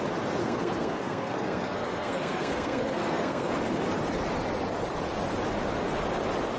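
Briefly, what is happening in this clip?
Ocean surf.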